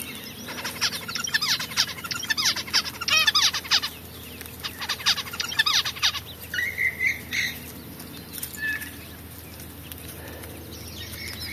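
Small birds chirping and twittering: a quick, dense run of chirps for the first several seconds, then a short wavering call about seven seconds in and one more faint call a little later.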